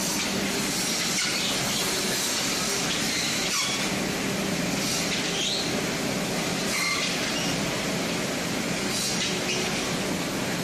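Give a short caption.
Wooden broom-handle processing machinery running.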